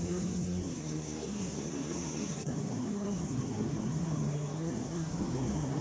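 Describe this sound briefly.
Lowered custom cars idling and pulling away one after another on a wet road.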